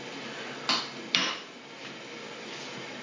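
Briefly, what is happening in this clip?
Steady background noise with scattered knocks and clatters as the air drain cleaner and the toilet are handled.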